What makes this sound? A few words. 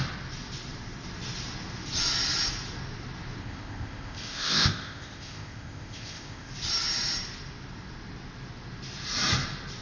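egg tray machine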